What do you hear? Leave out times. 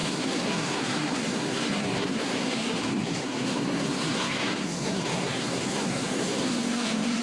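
Hardwood sawmill machinery running: a continuous loud mechanical din of conveyors and log-handling and sawing equipment.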